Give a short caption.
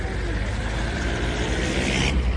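Motor vehicle engine running and rising in pitch over road noise, with wind rumbling on the microphone.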